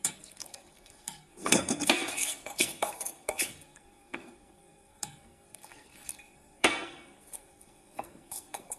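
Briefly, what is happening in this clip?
A small metal fork stirring a dry flour mix in a stainless steel pot: irregular scraping and clinking of the tines against the pot, in short louder spells.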